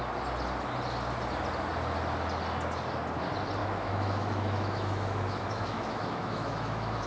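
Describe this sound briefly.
Wind rushing through forest foliage, a steady hiss with uneven low rumbling gusts on the microphone.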